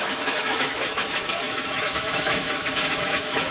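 Heavy hail falling, a dense, steady clatter of many hailstones striking hard surfaces.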